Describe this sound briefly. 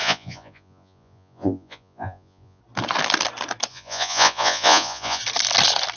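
Crinkly foil wrapping being torn open and crumpled by hand: a trading-card pack opened in two stretches of crackling with a short pause between.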